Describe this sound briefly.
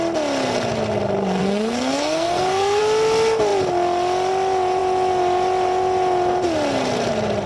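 A demolition derby car's engine, blaring through open exhaust pipes that stand straight up through the hood, is revved up and let fall back again and again, six or seven swells in all, as the car is driven in short bursts.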